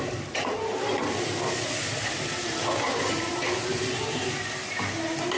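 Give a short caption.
Washed rice being stirred into fried masala in a pot: a steady sizzle, with a ladle scraping and clinking against the pot several times.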